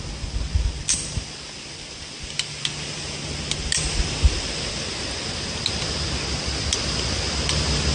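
Sharp metallic clicks from the action of a Remington 1858 New Model Army cap-and-ball revolver, with a loud one about a second in and another about four seconds in, then fainter clicks. The hammer snaps without firing because the percussion caps were not seated fully on the nipples.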